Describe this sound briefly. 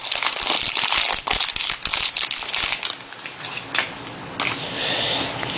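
Foil trading-card pack wrapper crinkling and tearing as a pack is opened.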